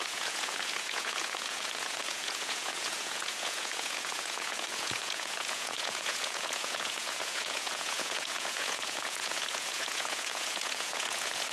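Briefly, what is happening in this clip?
Steady heavy rain, with many sharp close drop hits scattered through the hiss.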